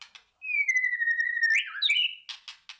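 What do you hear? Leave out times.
White-rumped shama singing.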